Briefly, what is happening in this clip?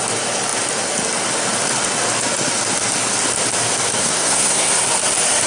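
A Kato N-scale Amtrak model train running past on the layout track: a light rattle of small wheels with rapid clicks.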